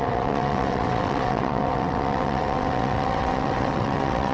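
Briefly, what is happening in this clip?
McLaren 12C's twin-turbo V8 with a Milltek exhaust running hard on track. The revs hold high.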